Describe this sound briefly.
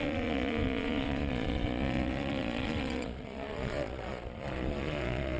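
Model aircraft's YS 120 glow engine on a straight pipe, flying an RC Extra 260 around overhead.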